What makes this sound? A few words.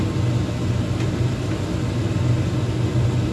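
blender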